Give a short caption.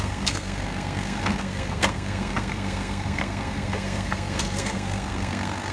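Bosch Classixx WTL6003GB condenser tumble dryer running: a steady motor and drum hum with scattered light clicks.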